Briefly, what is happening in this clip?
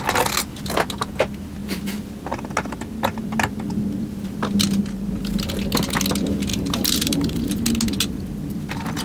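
Screwdriver unscrewing the small screws that hold the old speaker terminal block to the metal rear panel of a Pioneer SA-7800 amplifier, and the parts being handled: a run of irregular light clicks and taps.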